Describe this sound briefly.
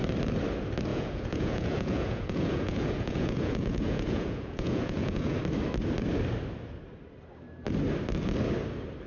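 Aerial firework shells bursting in a rapid, near-continuous barrage of bangs and crackle over a rumbling wash.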